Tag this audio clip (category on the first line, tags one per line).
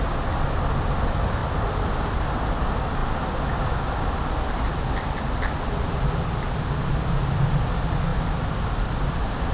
Soundscapes > Nature
data-to-sound
raspberry-pi
phenological-recording
natural-soundscape
Dendrophone
sound-installation
soundscape
modified-soundscape
nature
field-recording
weather-data
artistic-intervention
alice-holt-forest